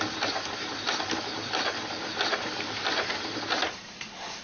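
Electric domestic sewing machine stitching slowly in short runs, its needle mechanism clicking at uneven intervals as the fabric is guided around a corner; it falls quiet about three and a half seconds in.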